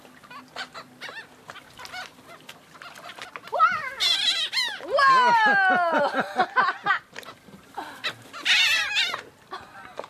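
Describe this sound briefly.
A flock of gulls calling as they squabble over thrown food.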